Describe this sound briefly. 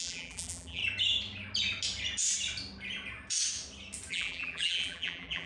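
Budgerigars chirping and chattering.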